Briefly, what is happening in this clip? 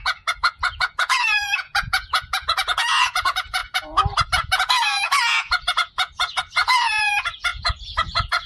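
Chickens clucking and calling continuously in rapid pulses, with repeated short calls and rooster crowing among them; the birds in view are Old English Bantam roosters.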